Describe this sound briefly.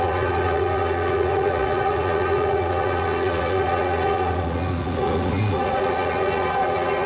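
Freight train's locomotive air horn blowing a chord of several notes in four long blasts, with a short break before the last. A steady low rumble from the train runs underneath.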